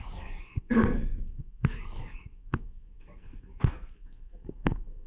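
Six faint, sharp taps, about one a second, of a stylus on a tablet screen during editing of handwritten notes, with faint breathy noise between them.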